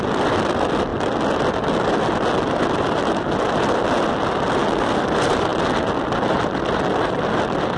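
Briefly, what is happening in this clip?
Steady wind rushing over the microphone of a camera carried on a moving vehicle, mixed with the vehicle's running and road noise.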